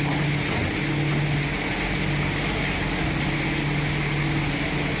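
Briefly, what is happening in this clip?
JCB 3DX backhoe loader's diesel engine running under hydraulic load as the front loader bucket scoops sand and lifts it to the truck.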